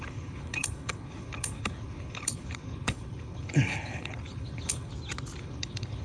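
Ratcheting PVC pipe cutter working its blade through a 3/4-inch PVC pipe: sharp ratchet clicks at irregular intervals, a few to a second, as the handle is squeezed.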